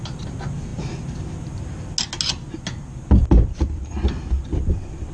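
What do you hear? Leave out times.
Hand tools working a rear brake caliper's lower guide-pin bolt: a 7 mm Allen wrench levered with a box-end wrench, metal clicking and clinking as the bolt is turned out.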